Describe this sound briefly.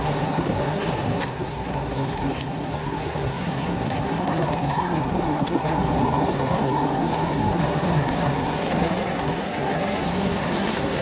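Live-steam model truck running under steam: its small steam engine and boiler make a loud, steady rush and hiss.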